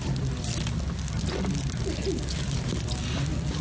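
Wood fire crackling in a clay stove under an iron griddle, with scattered sharp pops and one louder snap about three seconds in.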